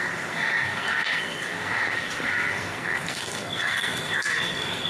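Raw chicken strips being mixed by hand into a thick, wet spice marinade in a glass bowl: faint, soft wet sounds coming at irregular intervals.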